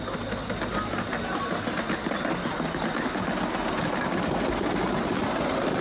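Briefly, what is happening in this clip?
Gauge 3 model train running on garden track, its wheels clattering rapidly over the rail joints.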